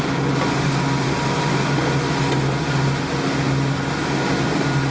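A boat's engine running at a steady speed, a constant low hum that holds one pitch.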